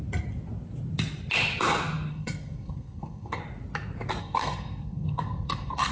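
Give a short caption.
The seal on a jar of green chili sambal being picked at and peeled off by hand.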